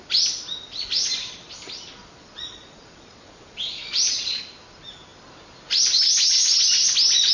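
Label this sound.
bird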